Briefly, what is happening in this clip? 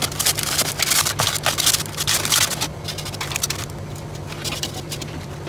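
Chopsticks clicking and tapping as breadcrumb-coated pieces are moved onto the air fryer basket, with aluminium foil crinkling and rustling.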